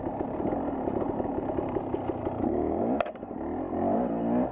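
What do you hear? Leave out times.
KTM 300 XC-W dirt bike's two-stroke single-cylinder engine revving up and down under load while climbing a steep, rocky trail. It is interrupted by a few sharp knocks.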